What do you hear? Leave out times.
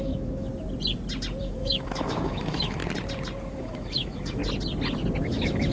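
Birds at a desert waterhole where chestnut-bellied sandgrouse are gathering to drink: a steady run of short, high chirps with a softer, lower call repeating beneath them.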